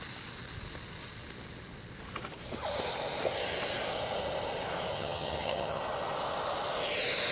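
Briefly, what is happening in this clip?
Hognose snake hissing in defence, giving several long, loud exhalations that stop abruptly between breaths.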